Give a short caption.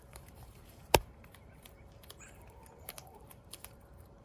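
Hens pecking and scratching at soil and grass while foraging.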